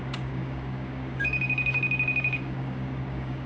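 Smartphone ringing tone for an outgoing call, heard through the phone's speaker: one high warbling tone lasting about a second, over a low steady hum.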